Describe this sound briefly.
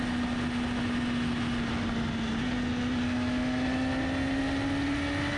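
BMW S1000RR's inline-four with an Akrapovic slip-on exhaust, cruising at steady, moderate revs with wind rushing past.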